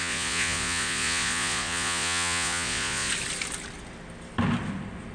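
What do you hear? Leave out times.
Water pouring in a heavy stream into the tub of a top-loading washing machine, filling it for a test run.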